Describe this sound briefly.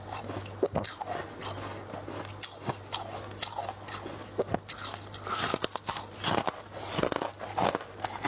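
Freezer frost being scraped up by hand and bitten and chewed close to a clip-on microphone.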